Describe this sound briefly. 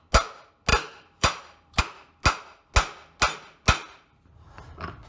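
Steel hammer blows on a Jeep driveshaft's U-joint yoke laid across a vise, knocking the U-joint bearing caps out.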